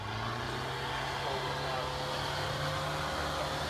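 Turbo-diesel Toyota Hilux LN106 engine running steadily under load as the truck crawls up a steep, rocky climb, its note rising slightly partway through. Voices can be heard in the background.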